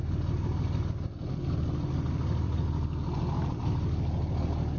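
Boat engine running steadily with a low hum, heard from on board.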